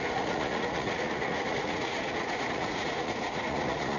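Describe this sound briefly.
Narrow-gauge steam train running, heard from aboard behind the locomotive: a steady, loud din of the engine working and the wheels clattering on the rails.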